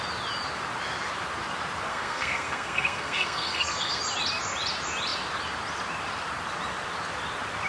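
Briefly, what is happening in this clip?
Steady rushing of falling water with birds chirping over it in two short bursts of twittering calls.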